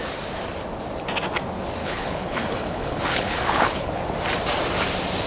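Steady outdoor background hiss with scattered short rustles and scrapes of cardboard packaging being handled, plus footsteps.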